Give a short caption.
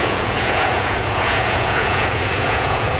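Twin-engine Airbus A330 airliner's jet engines at takeoff thrust during the takeoff roll, a loud steady roar.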